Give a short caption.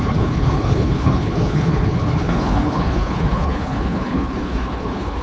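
Steady low hum and rumble inside a carriage of the West Express Ginga, a 117-series electric train, standing at the platform before departure with its onboard equipment running.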